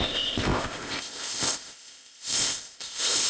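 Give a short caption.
Rustling and scraping as gloved hands pull a woven nylon watch strap out of its box tray and handle it.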